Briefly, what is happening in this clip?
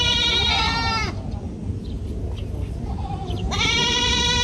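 Alpaca humming.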